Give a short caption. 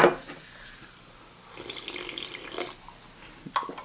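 Person drinking soda from an aluminium can: a couple of sharp clicks and knocks of the can.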